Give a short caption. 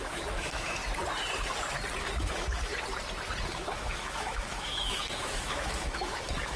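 Shallow forest stream trickling steadily.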